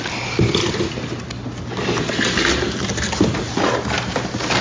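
A large cardboard box being handled and shifted, with faint rustling and two light knocks, one about half a second in and another past the middle.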